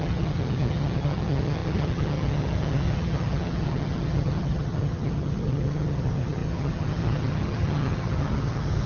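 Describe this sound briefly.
Really loud, steady rush of the rain-swollen Rajpuri waterfall, muddy floodwater pouring over the rock and churning in the plunge pool.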